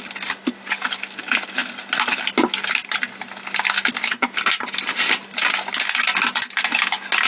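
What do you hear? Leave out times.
Stiff clear plastic blister packaging being cut open and pried apart by hand: a busy run of crackling, crinkling and sharp clicks as the plastic shell bends and snaps, with a faint steady hum underneath.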